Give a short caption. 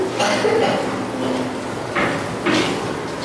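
A class of young children turning slowly on the spot: feet shuffling and scuffing on a tiled floor in a few short bursts, with scattered soft children's voices.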